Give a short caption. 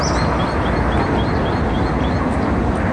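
Background noise of a futsal game.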